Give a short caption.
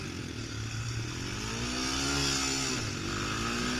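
Sport quad (ATV) engine accelerating.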